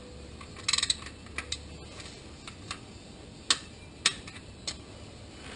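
Torque wrench clicking on a bolt beside the Corvette Z06's oil filter as it is tightened, the wrench set to about 20 foot-pounds. A quick run of ratchet clicks comes about a second in, then three sharp single clicks about half a second apart.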